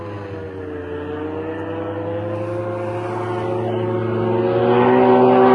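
Engine of a long-range attack drone in flight: a steady droning hum with a clear pitch that grows steadily louder as the drone comes nearer.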